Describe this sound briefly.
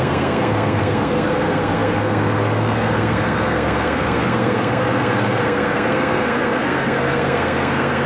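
Chevrolet Z71 pickup's engine running steadily on a chassis dynamometer.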